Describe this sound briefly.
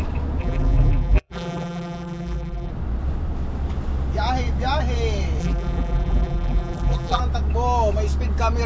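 Steady low drone of a Renault delivery van's engine and road noise, heard from inside the cab while it drives at highway speed.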